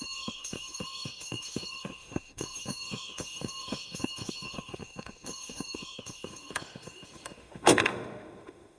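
A bell ringing steadily over quick, even taps, about five a second. About seven and a half seconds in comes one loud crash that rings on.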